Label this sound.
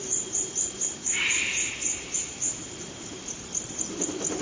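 owl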